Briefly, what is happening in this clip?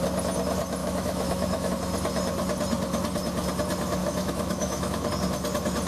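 Föckersperger tracked vibratory cable plow running under load, its engine and vibrating plow blade making a steady, fast rattle as it plows duct into the ground.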